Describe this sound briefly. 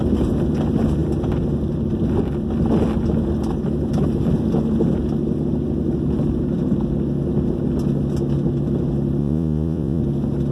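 Truck engine running steadily at low speed on a dirt trail, heard from inside the cab.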